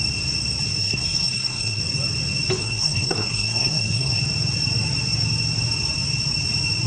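Steady high-pitched drone of insects singing, over a continuous low rumble. Two brief faint sounds come about three seconds in.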